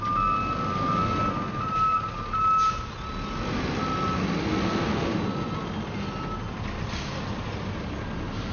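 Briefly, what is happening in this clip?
Garbage truck's diesel engine running and revving up and down as it moves along the street.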